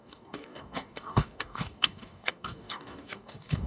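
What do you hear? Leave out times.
Close-up chewing and biting of a soft egg roll (paratha wrapped around egg, onion and cucumber).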